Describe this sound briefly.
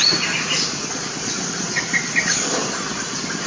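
A small bird chirping repeatedly.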